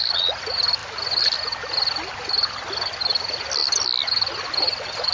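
Outdoor wildlife ambience: a faint, high, rhythmic chirping about twice a second, with a few brief higher chirps over it.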